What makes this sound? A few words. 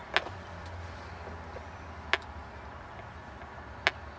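click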